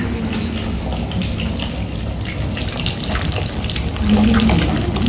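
Pieces of food deep-frying in hot oil in an iron karahi on a gas stove: a steady sizzle with many fine crackles.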